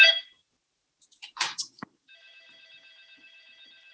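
Electric doorbell buzzer ringing with a steady, fluttering tone. The first ring cuts off about half a second in. After a couple of short knocks, a second, fainter ring starts a little past halfway and runs on.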